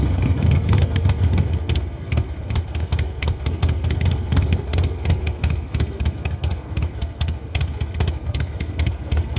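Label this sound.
motorcycle engine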